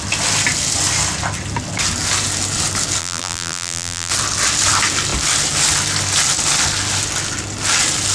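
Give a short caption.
Gloved hands squeezing and kneading orange flesh in a stainless steel bowl: wet squelching and the crinkle of thin plastic gloves, an uneven crackly sound that swells and eases with each squeeze.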